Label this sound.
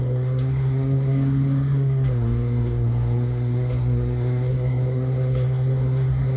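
jet ski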